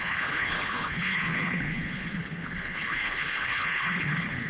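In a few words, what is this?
waves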